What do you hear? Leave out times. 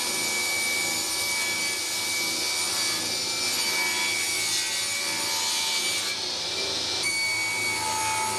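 Table saw ripping a wooden board lengthwise to width: the spinning blade cuts through the wood with a steady whine.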